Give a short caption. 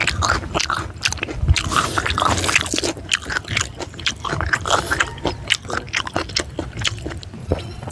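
Close-miked chewing of fried fish and vegetables.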